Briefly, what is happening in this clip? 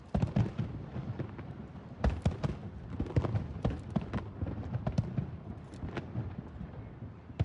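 Aerial firework shells bursting in a rapid, uneven series of booms and crackles.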